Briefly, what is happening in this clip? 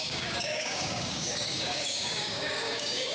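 Indoor basketball game: the ball bouncing on the court amid players' and onlookers' voices, all echoing in a large gym.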